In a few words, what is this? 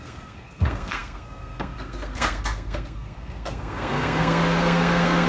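electric motor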